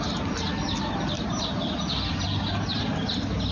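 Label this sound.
cat eating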